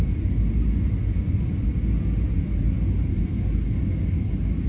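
Airliner cabin noise: a steady low rumble of engines and airflow heard from inside the passenger cabin during heavy turbulence.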